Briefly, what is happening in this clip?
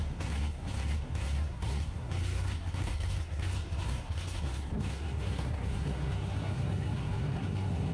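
Farmall Super M's four-cylinder gasoline engine, with its updraft carburetor, cold-started with the choke pulled out.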